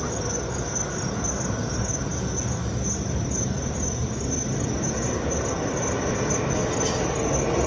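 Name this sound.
aircraft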